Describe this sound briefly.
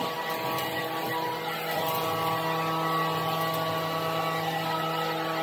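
Leaf blower running steadily at high speed, blowing leaves and grass clippings along a concrete path, with an unchanging engine pitch.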